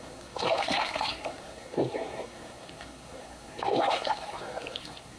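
Water splashing and sloshing as hands and a landing net are worked in the water while releasing a seabass: a splash about half a second in, a smaller one after it, and the loudest about three and a half seconds in.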